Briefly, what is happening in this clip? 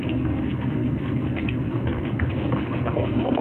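Puppies eating their first solid food from a bowl.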